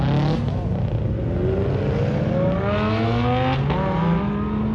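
A car accelerating hard as it pulls away: the engine's revs climb steadily, drop at a gear change about half a second in and again just before the end, then climb once more.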